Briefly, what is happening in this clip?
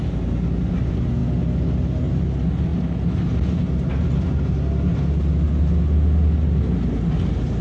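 A Wright Eclipse single-deck bus heard from inside the passenger saloon while on the move: its diesel engine and drivetrain run steadily. The engine note rises and falls a few times.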